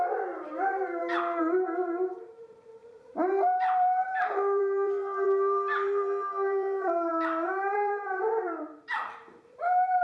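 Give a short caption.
A giant Alaskan Malamute and a Chihuahua howling in long, wavering, overlapping howls. Under them a siren wails faintly, rising and falling slowly.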